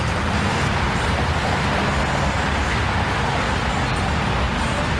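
Steady city street traffic noise: a continuous low rumble of car engines and tyres with no single event standing out.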